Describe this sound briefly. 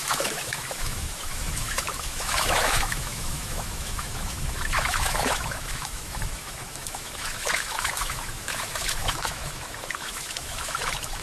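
Hands splashing and sloshing irregularly through shallow muddy water while feeling for catfish, with wind rumbling on the microphone.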